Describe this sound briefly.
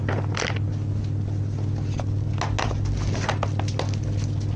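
Hand tools working on bolts in a car's engine bay.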